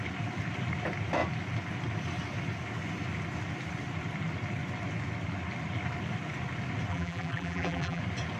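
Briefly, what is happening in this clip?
Chicken in sweet soy sauce simmering in a wok over a gas burner as the sauce cooks down: a steady bubbling and burner noise.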